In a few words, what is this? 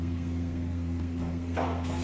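machine hum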